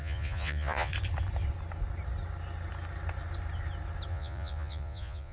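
Small birds chirping in a run of short, high, falling notes, over a steady low rumble of wind on the microphone; a brief knock about half a second in.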